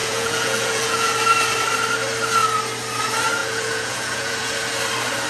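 Bandsaw running and cutting through a thick laminated wooden boat stem: a steady machine hum under a cutting whine that wavers up and down in pitch as the piece is fed along the curve.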